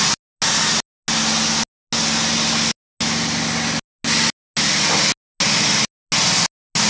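Sawmill's stationary engine running steadily, driving the saw machinery. The sound keeps cutting out to dead silence in short gaps every half second to a second: the recording's audio drops out.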